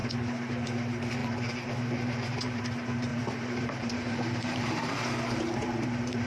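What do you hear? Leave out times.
A steady low machine hum, with scattered small clicks and crunches of someone biting and chewing crisp wax apples (tambis).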